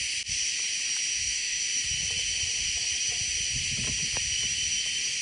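Steady high hiss of a jungle insect chorus with a thin continuous whine on top, over soft low rustling as a fish is worked free of a nylon gill net by hand.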